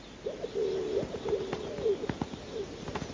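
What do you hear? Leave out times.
Rock pigeons cooing.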